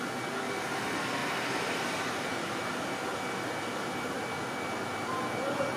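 Heavy trucks driving past on a highway, led by a Freightliner Cascadia semi-tractor pulling a container trailer. Their engines and tyres make a steady noise that swells slightly about half a second in.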